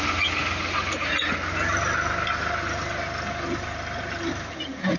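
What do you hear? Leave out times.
New Holland farm tractor's diesel engine running faintly and steadily, with a few clicks over it.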